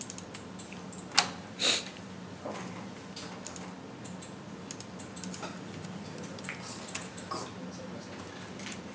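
Steady low room hum with a few scattered sharp clicks and knocks, the loudest two close together about one and a half seconds in and one near the end.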